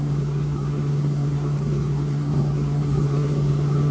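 A steady low hum with faint overtones over a soft hiss, unchanging throughout.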